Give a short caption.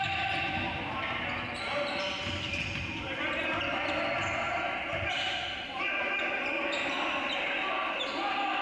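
A basketball bouncing on a hardwood court, with players' and coaches' voices calling out across a large, echoing gym.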